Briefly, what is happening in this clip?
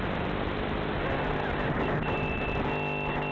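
FPV racing quadcopter's onboard audio.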